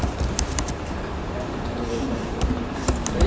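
Scattered light clicks of a computer keyboard and mouse.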